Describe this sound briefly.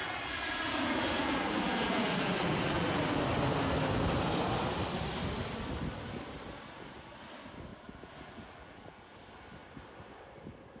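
Airbus A320-214 airliner with CFM56-5B turbofans on low final approach, flying overhead.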